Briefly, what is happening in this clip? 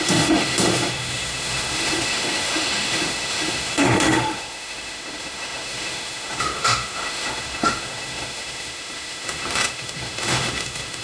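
Okra and potato frying in oil in a wok, sizzling, while a metal slotted spatula stirs them, scraping and knocking against the pan.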